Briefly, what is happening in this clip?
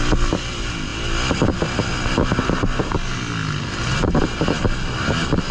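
Honda 250 motocross bike's engine revving hard and backing off over and over, its pitch rising and falling, with a steady stream of rattles and knocks from the bike over the rough track.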